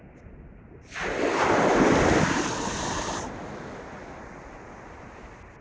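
Atlantic surf: a wave breaking and washing up the beach, a rush of noise that swells suddenly about a second in and fades away over the next few seconds, over a steady bed of wind noise.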